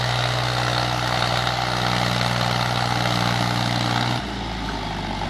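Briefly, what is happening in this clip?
International 453 tractor's four-cylinder diesel engine running steadily under load while pulling a plough, slowly getting louder as it comes closer.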